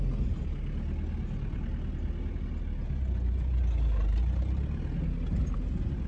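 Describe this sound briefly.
Land Rover Discovery 300Tdi turbo-diesel engine running steadily with a low rumble, heard from inside the cab as it crawls over a rutted dirt track. A few knocks and rattles come through as the vehicle goes over the ruts.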